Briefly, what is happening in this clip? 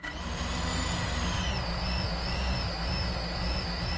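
GEPRC Cinelog 35 cinewhoop's four brushless motors and ducted propellers whining, rising and falling in pitch with the throttle.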